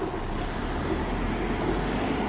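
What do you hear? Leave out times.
Road vehicle in motion heard from inside its cabin: a steady rumble of engine and tyres on the road.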